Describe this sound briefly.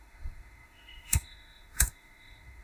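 A few separate keystrokes on a computer keyboard, sharp clicks spaced irregularly with pauses between them, as a command is typed slowly.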